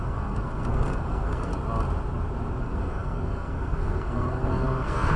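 Steady low rumble of a car's engine and tyres heard from inside the cabin, driving at about 35 km/h. A short hiss comes near the end.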